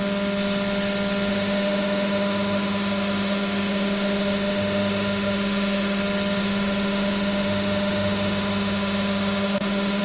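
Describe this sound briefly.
Steady electrical hum with a constant hiss from a nest-box webcam's audio feed.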